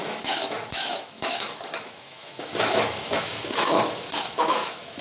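Spatula stirring onion-tomato masala in a stainless steel kadai: sharp clacks against the pan about half a second apart, a short lull, then scraping strokes and a couple more knocks, over a soft frying sizzle.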